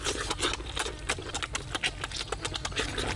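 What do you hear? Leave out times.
A person chewing and lip-smacking while eating roast chicken with bare hands: a fast, uneven run of loud mouth clicks and smacks.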